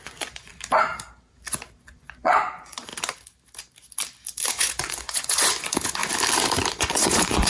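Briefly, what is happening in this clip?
The plastic wrapper of a football trading-card hanger pack being torn open and crinkled. Scattered short rips and crinkles come first.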